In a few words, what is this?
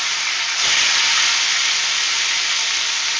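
frying fish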